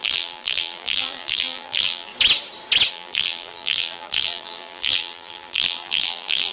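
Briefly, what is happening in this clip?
Bar-winged prinia (ciblek) calling.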